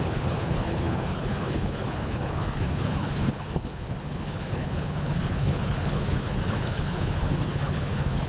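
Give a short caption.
Wind buffeting the microphone on a ferry's open deck, over the steady low drone of the ferry's engines and the rush of water past the hull.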